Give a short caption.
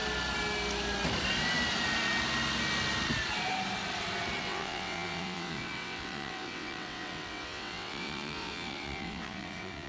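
Dennis refuse collection truck's diesel engine running.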